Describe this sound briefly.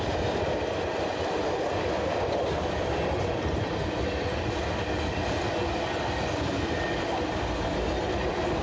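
Freight train of loaded coal hopper cars rolling past close by: a steady, loud rumble of steel wheels on the rails that does not let up.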